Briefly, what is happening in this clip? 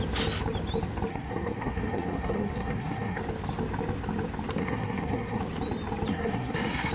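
A steady low mechanical drone with a held hum, broken by a few sharp clicks.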